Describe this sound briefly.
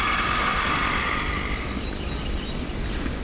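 Wind rumbling on the microphone of a camera riding a road bike downhill.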